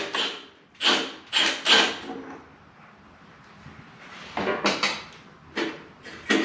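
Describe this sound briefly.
Irregular clanks, rattles and scrapes of hand tools and metal parts being worked on a motorcycle's rear fender and covers, in short bursts with pauses between.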